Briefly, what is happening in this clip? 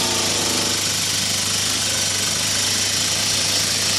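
Tiny butane-fired Philcraft steam marine engine.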